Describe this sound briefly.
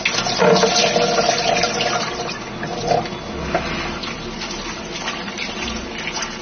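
Kitchen tap running into a steel sink while poha is rinsed in a plastic colander, water pouring and splashing out through it.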